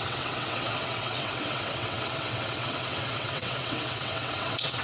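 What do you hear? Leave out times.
Split chickpea fritters shallow-frying in hot oil in a pan: a steady sizzle with scattered sharp pops and crackles.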